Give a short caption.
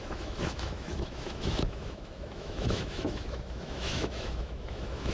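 Nylon sleeping bag rustling and swishing in irregular bursts as it is bunched and pushed into place by hand.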